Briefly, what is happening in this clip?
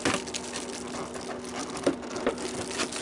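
Crinkling and crackling of thin plastic packaging as a hand pulls small bagged parts out of a clear plastic blister tray, in irregular sharp crackles.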